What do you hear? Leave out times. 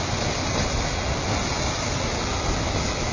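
Loud, steady rushing of a fast-flowing, muddy river, with no let-up or separate events.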